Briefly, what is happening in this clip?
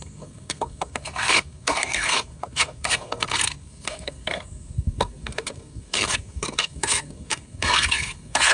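Metal spoon scraping and knocking against an aluminium pot as herb rice is spooned and tipped into a cooking pot: a busy run of scrapes and taps.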